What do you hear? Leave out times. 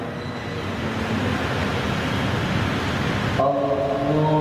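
A mosque congregation answering the imam in unison with a long, drawn-out "aamiin", heard as a dense wash of many voices.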